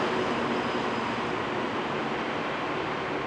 The leaning clock of Belfast which would have passers from the Lagan River or the City Centre, had very few people completing their government-issued daily activity. There were more cars and buses then there were people.